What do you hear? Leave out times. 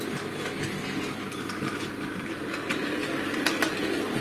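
Hornby OO gauge model steam locomotive running on the layout track: the electric motor whirs and the wheels click steadily over rail joints and points.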